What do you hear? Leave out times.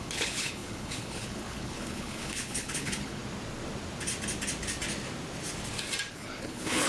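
Short, scratchy strokes of an angled paintbrush dragged along the paper-covered edge of an MDF box, brushing on brown shading paint, with a light clink or two of the brush against a plastic palette tray.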